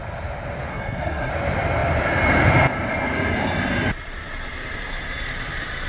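Passenger train hauled by an EP20 electric locomotive passing at speed. The sound grows louder as the locomotive approaches, then turns into the steady rumble of the coaches' wheels on the rails, with abrupt jumps in the sound about three and four seconds in.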